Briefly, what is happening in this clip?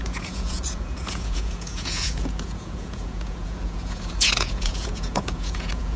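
Hands handling a CD in a plastic jewel case: irregular clicks and scrapes of the case, and the paper booklet rustling as its pages are turned.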